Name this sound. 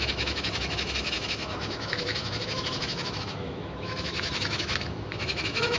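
brush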